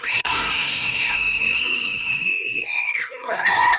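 Girls screaming in fright at a costumed figure that comes to life: one long, high scream lasting about three seconds, then a second, shorter scream near the end.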